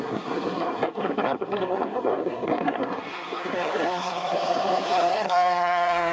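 Engine of a giant-scale RC model airplane flying low past. It starts as a rough, choppy noise, and about three seconds in it becomes a clear, steady engine note that drops in pitch near the end as the plane passes.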